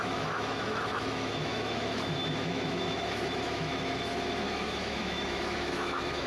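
A steady low mechanical hum with hiss, with a few faint light ticks.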